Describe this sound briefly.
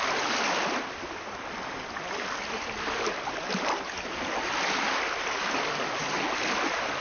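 Sea waves breaking and washing up on a beach.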